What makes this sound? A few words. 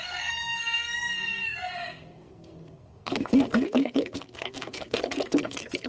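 rooster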